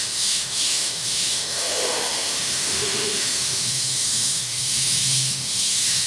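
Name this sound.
chalkboard eraser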